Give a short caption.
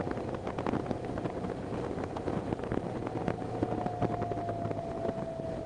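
BMW R 1200 GS flat-twin boxer engine running under way, its steady note dipping in pitch a few times as the bike slows or changes speed, with road and wind noise underneath.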